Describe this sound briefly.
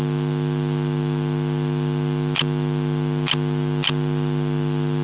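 Sharp clicks of a computer mouse and keyboard being worked, about nine in all.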